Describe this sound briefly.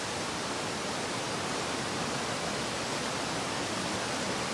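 The Breitach river rushing through a narrow rock gorge.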